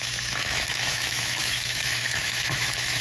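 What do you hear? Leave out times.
Beef liver and sliced onion sizzling in hot oil in a pan, with a steady hiss. A wooden spoon stirs them, making scattered scraping knocks against the pan.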